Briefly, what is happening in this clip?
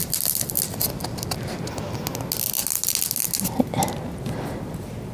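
Chenille-stem-wrapped arms being pushed into a foam-ball body, scraping and crackling against the foam in two short bursts of scratches.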